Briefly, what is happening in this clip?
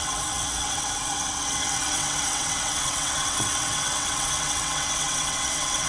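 Santoker Q5 coffee roaster running mid-roast, its fan and motor giving a steady whir.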